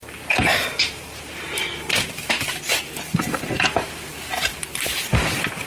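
Cast-aluminium Honda Prelude transmission case being handled and turned over on a towel-covered workbench: a series of sharp knocks and clunks, the loudest about half a second in and again about two seconds in, with rubbing and rustling between.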